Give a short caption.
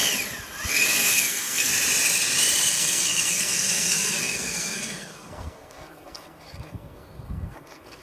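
Schubeler 120 mm electric ducted fan in a Sebart Avanti XS model jet.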